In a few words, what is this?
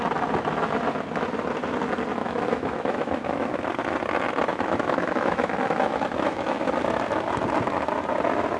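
firecrackers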